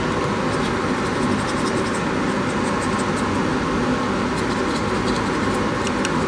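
Small paintbrush scratching and dabbing on a plastic HO-scale locomotive fuel tank as a weathering wash is brushed on: faint scattered ticks and scratches over a steady background hiss.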